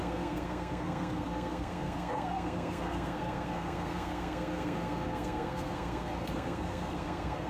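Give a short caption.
A steady machine drone holding several fixed tones.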